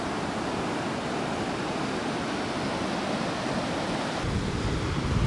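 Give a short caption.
Surf breaking and washing up a sandy beach, a steady rush of waves.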